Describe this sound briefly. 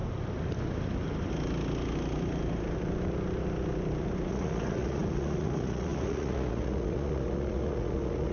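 Go-kart engine under way, heard from on board the kart: its pitch rises and falls with the throttle and dips briefly several times, over a steady low rumble.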